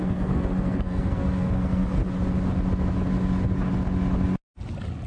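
Outboard motor on a small aluminium boat running steadily at speed, with wind on the microphone and water rushing past the hull. Near the end the sound cuts out abruptly and comes back quieter.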